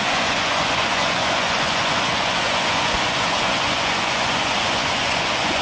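Mountain creek cascading down a rocky channel: a steady, even rushing of water.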